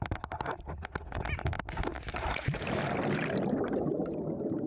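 Water splashing and ticking against a GoPro camera as it goes under a lake's surface, then dense, muffled underwater bubbling from about two and a half seconds in.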